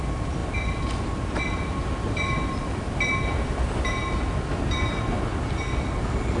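Train of autorack freight cars rolling past close by: a steady low rumble, with a high ringing tone that repeats a little more than once a second.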